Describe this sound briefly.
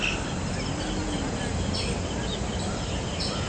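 Wetland field ambience: steady high insect chirring, with scattered calls of unseen birds.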